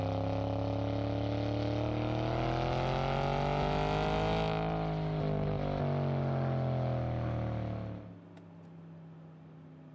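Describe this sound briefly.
Twin-turbo 4.0 V8 of a stage-3 tuned Audi S6 fitted with RS7 turbos, accelerating, heard from the exhaust.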